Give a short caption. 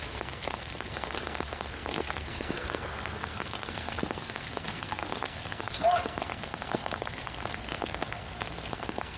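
Steady rain falling on foliage.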